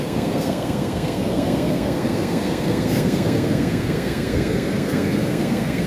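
Steady rush of sea surf on a beach, mixed with wind buffeting the microphone.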